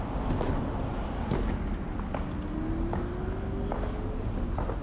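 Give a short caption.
Handlebar-mounted camera on an Apollo Explore electric scooter riding over city pavement: a steady rumble of wind and road noise with frequent short clicks and rattles from bumps.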